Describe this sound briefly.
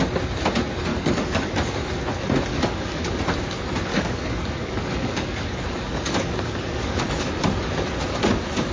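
Rain and hail hitting a camper's roof.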